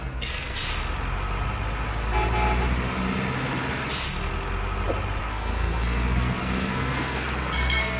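A steady low engine rumble, like a truck engine running, with a few short high tones about two and a half seconds in and again near the end.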